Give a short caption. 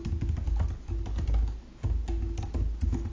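Typing on a computer keyboard: a quick, uneven run of key clicks.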